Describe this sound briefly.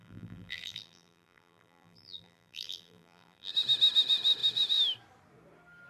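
Caged strawberry finches (red avadavats) giving short high chirps.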